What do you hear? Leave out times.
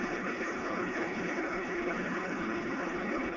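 Concorde's four Olympus 593 turbojets idling on the ground: a steady, unchanging rushing roar. It is heard off an old VHS tape played through a television speaker, so it comes through thin and hissy.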